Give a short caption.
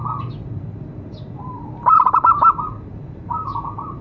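Zebra doves (perkutut) cooing.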